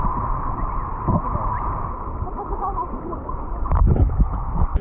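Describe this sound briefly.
Pool water heard from underwater: a steady droning hum over a low rumble, with bubbling and water movement.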